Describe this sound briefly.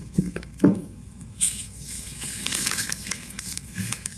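Fingers pressing and squishing slime.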